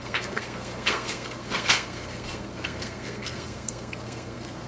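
A few short rustling handling noises, the loudest about two seconds in, then two light clicks, over a steady low hum.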